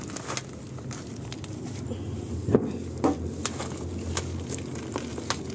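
Dry leaves, twigs and potting mix crackling and rustling as a hand works in a plant pot, loosening the plant's roots from the soil. There are scattered snaps, with one sharper click about three seconds in.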